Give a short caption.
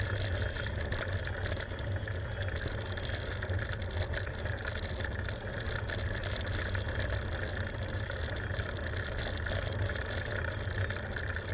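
Steady low rumble of wind on the microphone and tyre noise from a bicycle rolling along an asphalt road, with no break or change.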